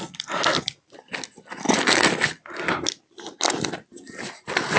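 Close, irregular crunching and crackling: a string of short crunches about every half second, the loudest a little past two seconds in.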